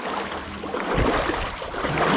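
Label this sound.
lapping water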